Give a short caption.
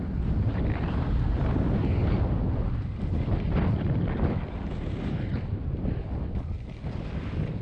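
Wind buffeting the microphone of a skier's camera.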